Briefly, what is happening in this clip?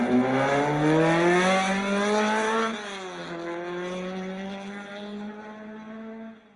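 A car engine accelerating hard.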